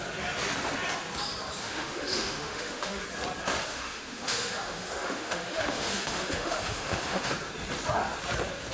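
Gloved punches and kicks landing in kickboxing sparring: repeated sharp thuds and slaps, coming thicker and louder in the second half, over the indistinct talk and noise of a busy training gym.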